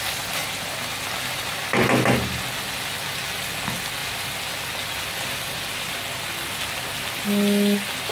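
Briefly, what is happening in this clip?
Chicken pieces and sliced onions frying in a pan with a steady sizzle. A wooden spatula now and then knocks and scrapes against the pan as the chicken is stirred.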